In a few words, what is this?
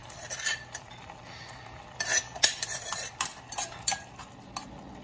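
spoon and saucepan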